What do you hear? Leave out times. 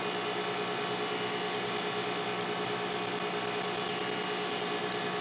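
Steady drone of running machinery throughout.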